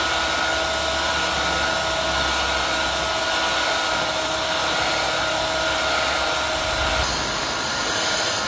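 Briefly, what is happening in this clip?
Sawmill machinery running steadily with a whine and a hiss.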